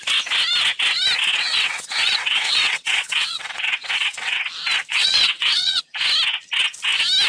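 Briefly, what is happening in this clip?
Red-whiskered bulbuls calling in a fight: a loud, dense stream of rapid, wavering high notes that runs almost without pause, broken only by brief gaps.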